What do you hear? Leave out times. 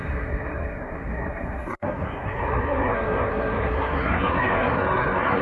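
Airliner jet engine noise.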